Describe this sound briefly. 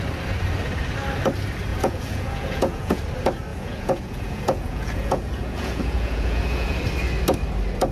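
A large knife chopping yellowfin tuna loin into chunks.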